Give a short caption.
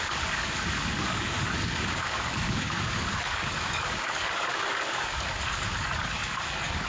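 Steady rainfall, an even hiss of drops with fine crackle, under low rumbles of thunder that swell and fade several times.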